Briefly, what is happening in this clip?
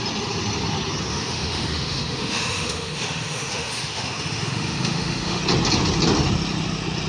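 Road traffic: a Tata tipper truck's diesel engine running steadily as it drives past.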